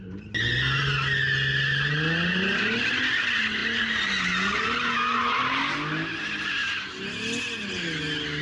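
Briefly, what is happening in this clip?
Infiniti G35 coupe's V6 revving up and down as the car spins donuts, with the rear tires squealing continuously and breaking loose through its open differential.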